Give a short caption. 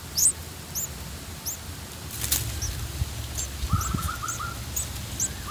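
Yellow-vented bulbul nestlings begging.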